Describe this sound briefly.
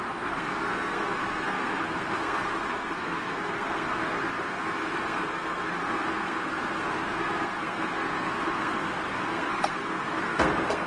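Mitsubishi Fuso Rosa minibus running, heard from inside the cabin.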